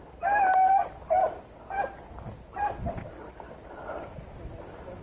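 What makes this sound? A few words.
dog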